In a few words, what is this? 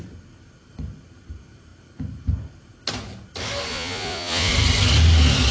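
drill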